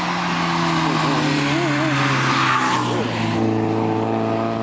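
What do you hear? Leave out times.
Street-racing cars driven hard on a mountain road, engine notes falling in pitch as they pass close, with a brief wavering tire squeal and a rush of passing noise.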